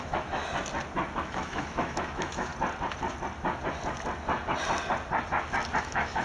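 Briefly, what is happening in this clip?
Steam locomotive 3801 working, its exhaust beating in a fast, steady rhythm over a hiss of steam.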